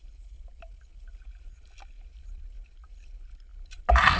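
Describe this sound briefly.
Underwater ambience heard through a submerged camera: a low steady rumble with scattered small clicks and knocks.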